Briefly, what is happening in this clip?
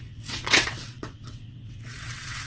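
Paper seed packet of chive seeds being torn open and handled, crinkling and rustling.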